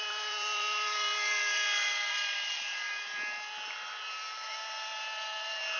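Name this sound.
RC plane motor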